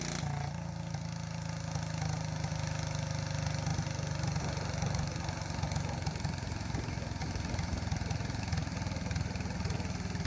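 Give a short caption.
14 hp Ford garden tractor engine running steadily under throttle with the sled stopped.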